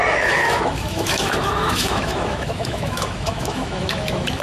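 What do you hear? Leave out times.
Hands washing peeled watermelons in a metal bowl of water: small splashes and knocks of the fruit against the bowl.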